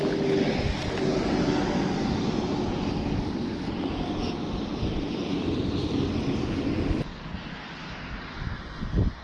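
A steady engine drone with rustling that cuts off abruptly about three-quarters of the way in. Fainter wind noise and a single thump follow near the end.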